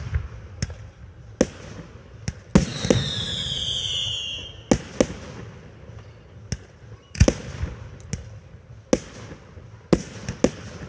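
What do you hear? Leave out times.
Fireworks display: aerial shells bursting one after another.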